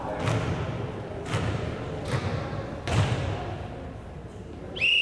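Volleyball struck four times, about a second apart, with the hits echoing in a gym. Near the end a referee's whistle starts one loud steady blast.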